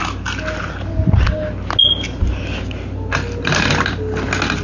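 Handling noise from toy trains and the handheld phone: irregular clicks, knocks and rustles, with a low thump about a second in and a sharp click with a brief high squeak just after.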